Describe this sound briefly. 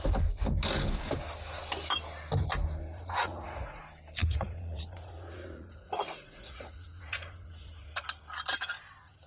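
A drink being handled and poured into a plastic cup: a run of sharp clicks and knocks.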